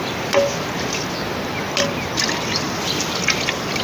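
Two sharp knocks on an earthenware pot about a second and a half apart, each with a short ringing tone, followed by a few lighter clicks as the pot is handled.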